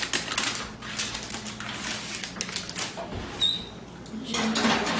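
Parchment paper rustling and crinkling as a lined baking sheet of pastries is carried and slid into the oven, in many short irregular crackles.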